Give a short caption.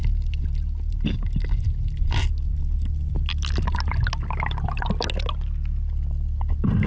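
Underwater sound heard through a diver's camera: a steady low rumble of water, with scattered clicks and crackles.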